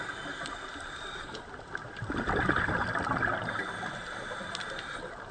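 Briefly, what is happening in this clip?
Scuba diver breathing through a regulator underwater: a short hiss on each inhalation.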